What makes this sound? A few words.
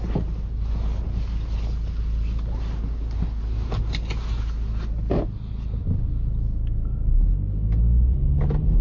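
car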